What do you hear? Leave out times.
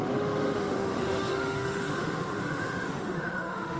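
E-ONE fire engine's siren sounding as the truck passes and drives off.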